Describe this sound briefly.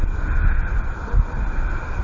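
Strong wind buffeting the camera microphone.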